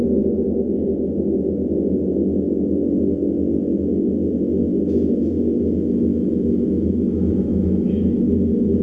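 Giant gong, 200 cm across, played with soft mallets: a continuous, steady drone of many deep, overlapping tones with no separate strokes standing out.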